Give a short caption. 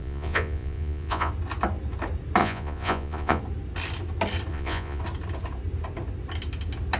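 Hand ratchet wrench clicking as bolts are run down on the mower deck.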